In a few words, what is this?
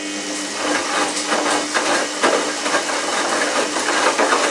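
washing machine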